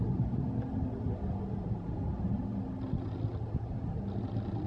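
Steady low rumble of a slow boat ride's boat moving along its water channel, with a few light knocks.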